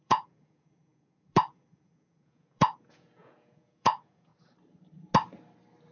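A single sharp tap, like a drip, repeating five times at an even pace of about one every second and a quarter, each with a short ring, over a faint low hum.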